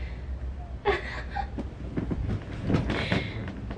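A dog squirming on its back on a bed, rustling the blankets and pillows in a few short bursts, about a second and a half and three seconds in.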